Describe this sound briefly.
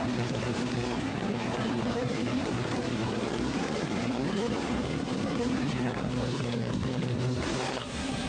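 Multirotor drone's electric motors and propellers humming in flight, heard close on the onboard camera with heavy wind and propeller-wash noise over the microphone. The hum shifts in pitch a few times as the throttle changes.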